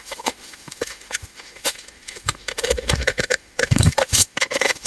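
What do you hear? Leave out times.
Hands handling a wooden box and cardboard pieces on a cutting mat: scattered light knocks, taps and scrapes of wood on the mat, with soft rustling.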